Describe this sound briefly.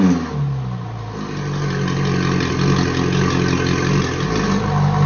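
Ferrari 458 Italia's naturally aspirated V8 idling through an Fi Exhaust valvetronic catback with catless downpipes, the exhaust valves closed.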